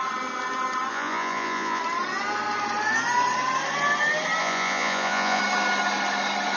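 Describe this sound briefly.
Signora La Rose stand mixer's electric motor, switched on and stepped up through its speed settings.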